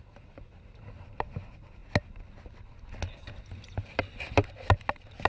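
A large snakehead thrashing at the surface as it is netted beside an aluminium boat: splashes and sharp knocks, few at first and then quicker and louder in the second half.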